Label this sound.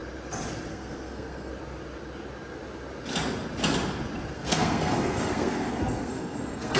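metal clanking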